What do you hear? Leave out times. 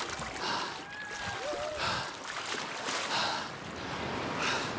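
Shallow seawater splashing and sloshing.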